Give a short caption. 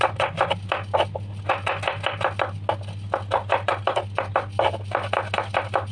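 Large kitchen knife slicing garlic cloves on a wooden cutting board.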